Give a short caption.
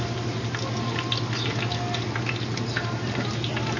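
Corn tortillas deep-frying in hot oil in a wide steel pan: steady sizzling full of small crackles, over a low hum.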